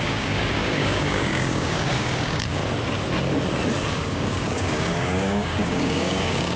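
Several dirt bike engines running together in a street pack, one of them revving up in pitch about five seconds in.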